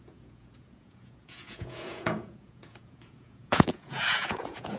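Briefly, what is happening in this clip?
Handling noise from a phone being held and turned upright: fingers tapping and rubbing against it.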